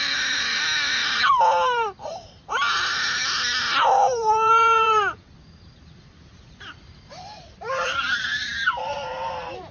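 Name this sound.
child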